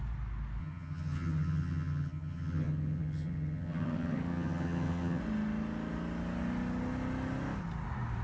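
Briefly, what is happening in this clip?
A 1968 Mustang's 347 stroker small-block V8 heard from inside the cabin while driving. The engine runs low and steady.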